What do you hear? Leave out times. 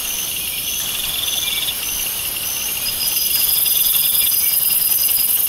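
Night chorus of crickets and other singing insects.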